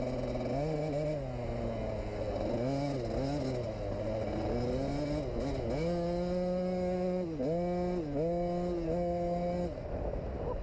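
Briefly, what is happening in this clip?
KTM EXC two-stroke dirt bike engine revving hard under riding, its pitch climbing and dropping back over and over.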